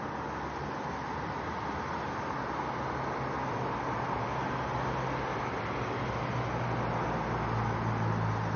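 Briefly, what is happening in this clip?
City street traffic ambience: a steady wash of road traffic noise.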